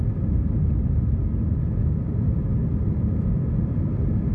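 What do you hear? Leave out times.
Airbus A320 cabin noise during the climb after takeoff, heard from inside the cabin: the jet engines and airflow make a steady, loud low rumble, with a few faint steady whining tones above it.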